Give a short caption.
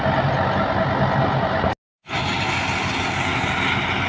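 Mahindra 585 XP tractor's diesel engine running steadily while driving a straw reaper that chops and blows wheat straw, a continuous engine hum mixed with the machine's mechanical clatter.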